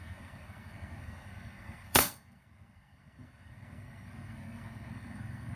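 A single shot from a Moser SJ PCP air rifle fitted with a silencer: one sharp crack about two seconds in, with a short tail. It is a test shot to check whether the repaired chamber still leaks air.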